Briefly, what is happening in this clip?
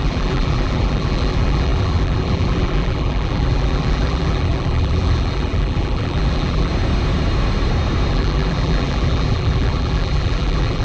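Cessna 172 cabin noise: the piston engine and propeller droning steadily with rushing air.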